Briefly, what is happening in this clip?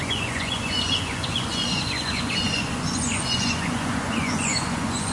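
Small birds chirping in many short, high calls scattered through the whole stretch, over a steady background hiss that comes partly from the camera's automatic gain control. A faint low hum sits beneath.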